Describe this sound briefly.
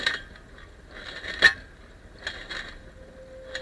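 A few faint sharp knocks.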